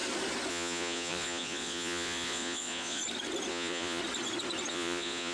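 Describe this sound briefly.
Ride-on miniature railway train running along its track: a steady rattle of steel wheels on the rails, with a thin high squeal of the wheels coming and going.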